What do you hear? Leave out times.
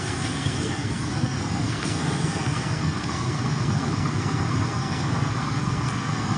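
Steady low rumble of background noise, with a few faint short chirps over it.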